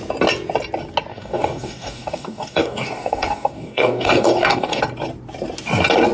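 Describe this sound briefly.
Heavy metal brake cover on a Farmall 450 tractor being worked by hand over the brake disc, clinking and clanking against the housing and the parts inside. The clinks come at irregular intervals and ring briefly.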